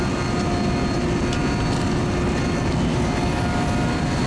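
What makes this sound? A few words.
ship machinery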